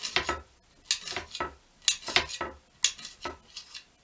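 Kitchen knife chopping a pile of fermented fireweed leaves on a cutting board: sharp knocks of the blade hitting the board, irregular, about two to three a second, with a pause near the end.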